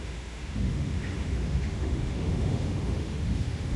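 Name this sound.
thunderstorm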